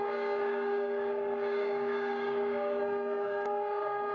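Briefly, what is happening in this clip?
Steady drone of several held notes with no beat.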